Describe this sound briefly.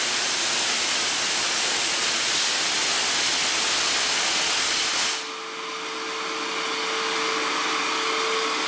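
Spark-gap Tesla coil, run from a 60 mA 12 kV neon sign transformer, firing at full power: a loud, steady rasping buzz of the spark gap and crackling arcs off the toroid.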